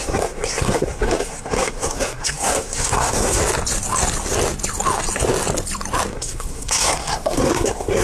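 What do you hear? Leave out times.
Close-miked biting and crunching of carbonated ice chunks, a dense run of irregular cracks and crunches as the ice is chewed, with fingers scraping among the ice pieces in a plastic bowl.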